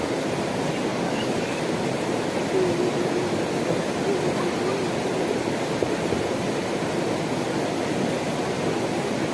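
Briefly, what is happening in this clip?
Shallow, rocky mountain river rushing over stones in a steady, even wash of water.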